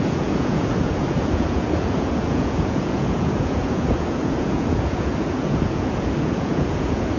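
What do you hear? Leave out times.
Ambience of ocean surf mixed with wind and rain: a continuous rushing noise that swells gently and never breaks.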